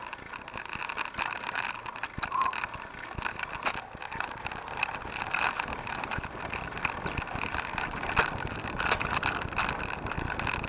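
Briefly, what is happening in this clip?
Ride noise picked up by a camera mounted on a cyclocross bike on rough grass.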